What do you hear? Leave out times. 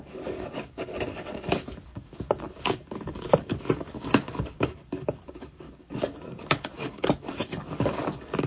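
Cardboard shipping box being opened by hand: packing tape torn and peeled, with cardboard flaps scraping and rustling and irregular knocks and crinkles.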